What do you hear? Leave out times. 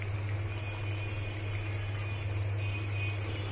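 Chicken curry simmering and sizzling in a frying pan on a gas stove: a steady hiss with small crackles over a constant low hum.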